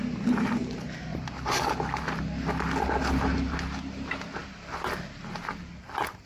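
A hand mixing cut sponge gourd (luffa) pieces coated in mustard-poppy paste and oil in a stainless steel bowl. It makes irregular soft clicks and rustles as the pieces and fingers knock against the bowl, and the sharpest click comes a little before the end.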